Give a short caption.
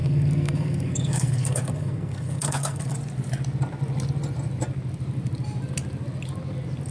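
Wood fire burning under a metal griddle, with a steady low background and scattered sharp crackles and pops.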